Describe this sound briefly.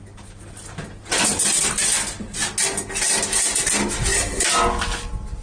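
Metal and plastic parts inside an old Indesit washing machine's open cabinet being handled: a few faint clicks.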